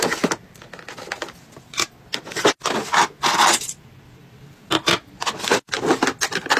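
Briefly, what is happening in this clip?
Self-defense keychain pieces being handled: plastic keychain parts clattering and metal key rings jangling in short, irregular rattles and clicks as they are picked out of bins and drawers.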